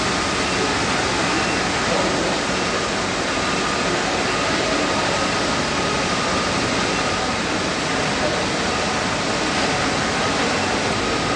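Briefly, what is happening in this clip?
Tea-factory processing line running: electric motors, rollers and conveyor belts make a loud, steady mechanical din with a thin, constant whine through it.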